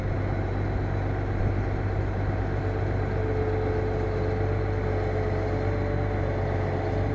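A Case IH 2388 combine's diesel engine runs steadily as the machine drives slowly, under test on its newly installed Mud Hog four-wheel-drive axle. A low, even hum carries a steady higher whine.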